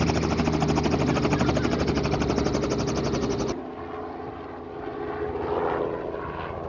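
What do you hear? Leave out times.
Small helicopter's rotor chopping in a fast, steady rhythm over the engine, loud and close.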